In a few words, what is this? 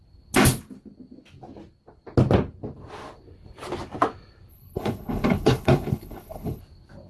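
staple gun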